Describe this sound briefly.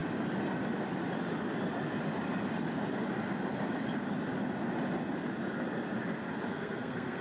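Florida East Coast Railway freight cars, boxcars and autoracks, rolling past close by: a steady, dense rumble of steel wheels on the rails.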